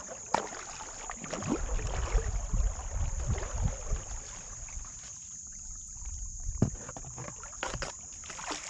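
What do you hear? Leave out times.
Kayak paddle strokes in slow river water.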